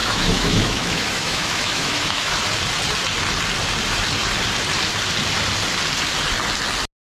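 Heavy rain pouring down steadily. The sound cuts out for a split second near the end, then carries on.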